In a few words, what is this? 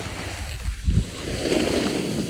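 skis on snow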